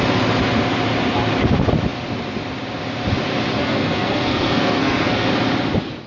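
Steady rushing noise of a moving vehicle with wind on the microphone, with a few low thumps about two seconds in. It cuts off suddenly near the end.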